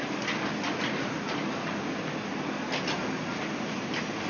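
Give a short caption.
JCB 3DX backhoe loader's diesel engine running steadily under load as the backhoe arm digs and swings, with scattered knocks and clatter from the rubble.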